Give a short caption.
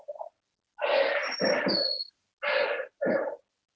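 A person's hard breathing after exertion, heard faintly over a video call: about five short, voiced breaths or gasps, each cutting off to silence before the next.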